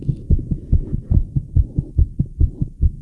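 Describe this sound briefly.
A fast female heartbeat heard through a Littmann stethoscope pressed to the chest, beating rapidly and evenly.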